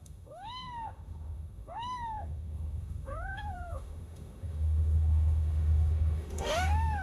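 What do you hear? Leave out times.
A kitten meowing over and over.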